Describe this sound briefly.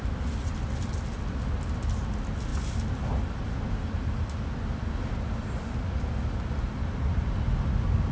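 Steady low rumble of running noise heard inside an E5-series Shinkansen car.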